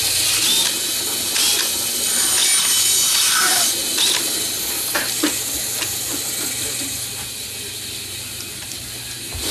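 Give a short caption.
Workshop sounds of plastic tubing being cut and deburred.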